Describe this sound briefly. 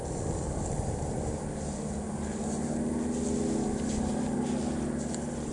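Piston engines of vintage propeller-driven biplanes droning as they fly past.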